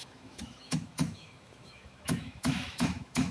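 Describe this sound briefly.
Hammer blows on timber column shuttering.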